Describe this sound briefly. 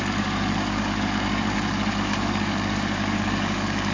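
2001 New Holland TC18 compact tractor's three-cylinder diesel engine running steadily as the tractor drives.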